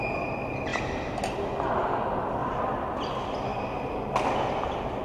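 Indoor court doubles play: a few sharp racket hits, about a second in, again half a second later and near the end, with short shoe squeaks over a steady hall noise.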